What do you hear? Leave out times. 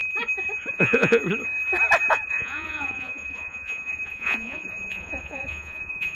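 Balinese priest's hand bell (genta) rung without pause, making one steady high ringing tone, with voices over it at times.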